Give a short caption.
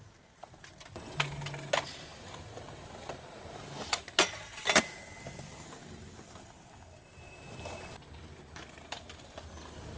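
Skateboarding on concrete: wheels rolling, rising and falling as the board speeds up and slows, broken by sharp cracks and knocks of board pops, landings and the board hitting the ground, a few of them ringing briefly.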